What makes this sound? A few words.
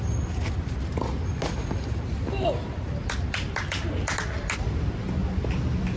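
tennis ball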